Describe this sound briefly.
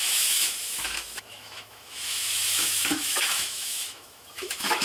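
Water and old resin beads pouring out of a tipped water softener resin tank into a plastic 5-gallon bucket, the tank being emptied. Two pours.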